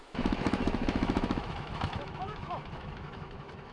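Small farm tractor engine hauling a cart loaded with bricks, running with a fast, even beat. It cuts in loudly a moment in and then gradually fades.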